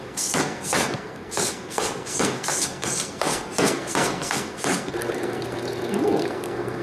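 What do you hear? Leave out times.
Hot-drink dispenser machine making a cup of green tea. First comes a run of sharp, irregular clicks and spurts.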